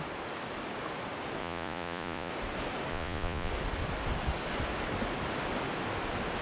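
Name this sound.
rapids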